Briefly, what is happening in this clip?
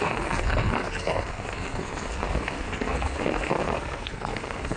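Heavy rain falling steadily, a dense patter of drops striking surfaces.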